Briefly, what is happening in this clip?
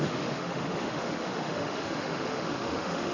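Hong Kong double-decker electric tram running along its street track, heard from aboard: a steady rumble of steel wheels on the rails.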